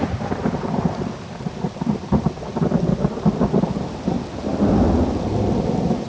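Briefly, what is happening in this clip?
Rolling thunder.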